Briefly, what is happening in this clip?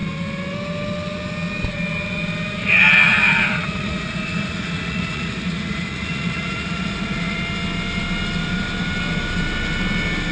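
Eurocopter Bo 105 helicopter heard from inside the cabin: its turbine engines and turning rotor make a steady hum, with whining tones that slowly climb in pitch.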